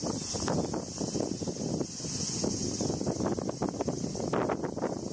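Wind buffeting the microphone, with a steady high insect buzz that swells and fades underneath.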